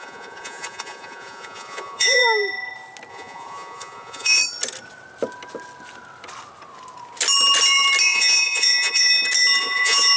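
Playground chime tubes, hollow metal tubes struck by hanging balls pushed by hand, ringing: one strike about one and a half seconds in, another around four and a half seconds in, then a quick run of overlapping strikes for the last few seconds. Before the strikes a faint siren wails slowly up and down in the background.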